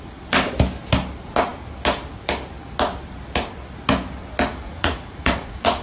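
A cat's paw and a person's hand tapping on opposite sides of a glass pane: about a dozen sharp taps, roughly two a second, each ringing briefly.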